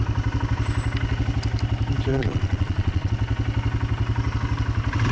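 Motorcycle engine running at low road speed with a rapid, even low beat. About four and a half seconds in it grows louder, with a rush of noise added.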